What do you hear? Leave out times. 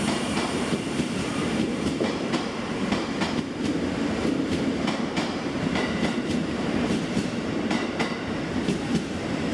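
Electric limited-express trains in a station under a platform roof.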